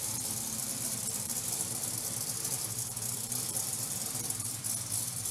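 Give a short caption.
1964 Chevelle's 383 cubic-inch stroker V8 idling steadily through its stainless steel dual exhaust, with a deep rumble.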